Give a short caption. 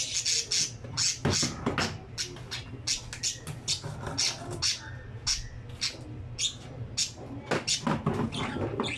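Birds chirping: many short, high calls in quick succession.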